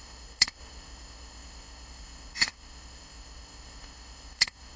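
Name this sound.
computer mouse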